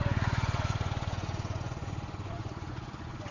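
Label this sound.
motorcycle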